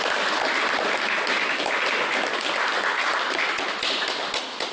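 Small group applauding: sharp, irregular claps over a steady hiss of clapping, fading toward the end.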